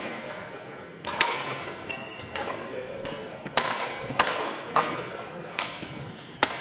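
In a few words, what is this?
badminton racket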